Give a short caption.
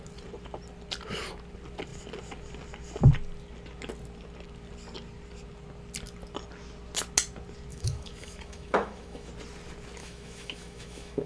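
Close-miked eating sounds: chewing a mouthful of seafood.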